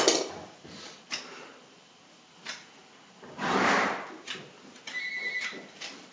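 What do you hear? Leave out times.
Clicks, knocks and scrapes of a farrier's hand tools working a horse's hoof.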